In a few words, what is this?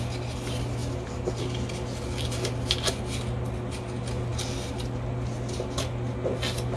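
paper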